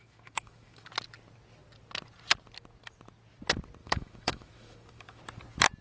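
Irregular sharp clicks and knocks from handling a KRISS Vector carbine, about ten over several seconds, with the loudest near the end; no shots are fired.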